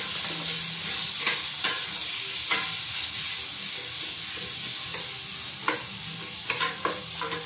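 Cubed pork belly sizzling as it fries in hot coconut oil in a stainless steel pot, while a wooden spatula stirs it, knocking and scraping against the pot several times.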